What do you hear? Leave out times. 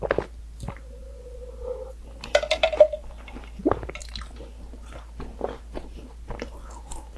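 Close-miked chewing of a soft baked financier cake: wet, sticky mouth sounds with frequent small bites and clicks.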